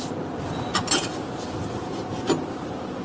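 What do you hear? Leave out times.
Kitchenware handled on a worktop: a plate and a metal baking tray of biscuits giving a few scattered clinks and knocks.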